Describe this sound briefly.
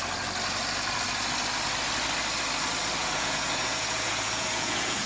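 Zetor tractor diesel engine running steadily under load while pulling a rear-mounted rotary mower through grass.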